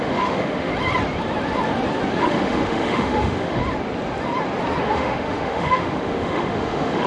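Steady wash of ocean surf breaking on a beach, with faint wavering chirp-like tones over it.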